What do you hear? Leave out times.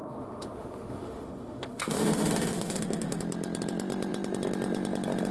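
Eskimo Shark 71 cc two-stroke gas ice auger engine, cold-started after months in storage on freshly mixed fuel.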